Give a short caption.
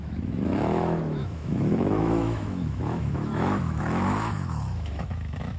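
ATV engine revved hard over and over, its pitch swelling up and falling back several times as the machine works through a mud hole.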